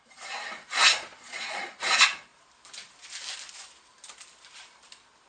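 Large hand jointer plane shaving the side edge of a wooden barrel stave: three long scraping strokes in the first two and a half seconds, then fainter, scattered scrapes.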